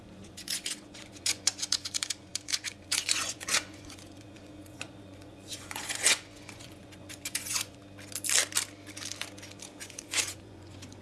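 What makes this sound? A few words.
knife chopping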